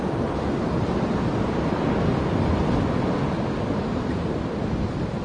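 Sea waves washing and breaking against a rocky shoreline in a steady rush, with wind buffeting the microphone.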